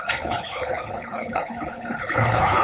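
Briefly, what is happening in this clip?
JCB 3DX backhoe loader's diesel engine and hydraulics working under load as the backhoe bucket digs and lifts a load of soil.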